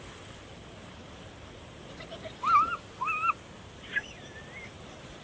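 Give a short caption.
Steady rush of river water.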